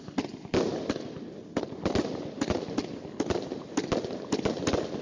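A Riakeo 'Dubai' firework battery firing: a fast, uneven string of sharp bangs over a dense crackling haze.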